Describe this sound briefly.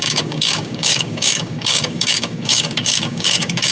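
Hand ratchet wrench clicking in quick runs with short pauses while the bolts holding an evap canister under a Jeep are loosened.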